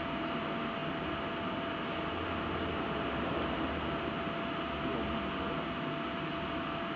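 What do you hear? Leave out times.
Steady machine hum and fan noise of a factory floor.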